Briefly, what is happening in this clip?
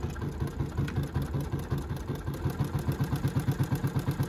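JUKI LU-2860-7 double-needle walking-foot industrial lockstitch sewing machine stitching backward through denim to show its reverse stitch.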